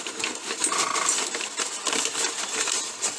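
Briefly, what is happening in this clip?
Rapid, irregular clicking and rattling of small hard objects being handled.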